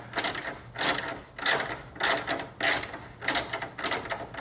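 Hand ratchet wrench clicking in short bursts, about two a second, as it is swung back and forth to loosen a bolt.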